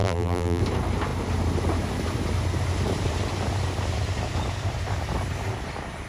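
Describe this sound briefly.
Dump truck's diesel engine running steadily while its bed tips, with rocks and soil tumbling out of the bed in many clatters.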